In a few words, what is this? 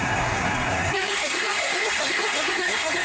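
air horn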